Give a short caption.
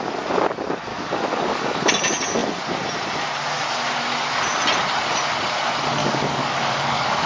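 Caterpillar 3126 diesel engine of a crane truck running steadily, driving the hydraulics of a National N80A articulating crane as the boom unfolds and lifts.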